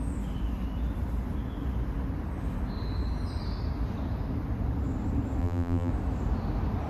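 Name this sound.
road traffic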